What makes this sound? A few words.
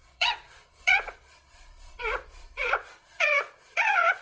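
parakeet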